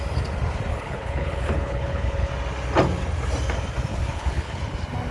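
Kobelco SK200 hydraulic excavator's diesel engine running steadily as the machine digs and lifts a bucket of dirt, with a sharp clank about three seconds in and another near the end.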